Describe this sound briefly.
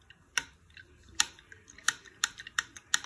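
Light, irregular clicks and taps as a wooden stick stirs soapy water in a small plastic container, knocking against the plastic.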